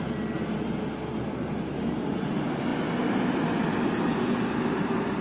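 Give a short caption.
Caterpillar 320D hydraulic excavator working close up: its diesel engine runs steadily under load as the machine digs.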